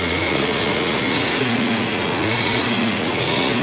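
Honda Scoopy's single-cylinder scooter engine running, freshly rebuilt after seizing from oil starvation, its speed rising a little in the middle and easing back near the end.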